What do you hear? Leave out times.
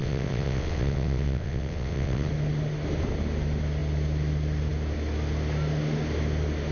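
Sportfishing charter boat's engine droning steadily under way at speed.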